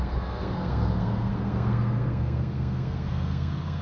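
Car driving on a wet road: a steady low rumble of engine and road noise with a hiss of tyres on wet pavement above it.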